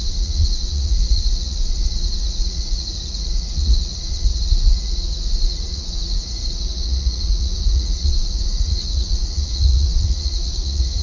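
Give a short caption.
Steady chorus of night insects trilling, a continuous high-pitched sound, over a low uneven rumble.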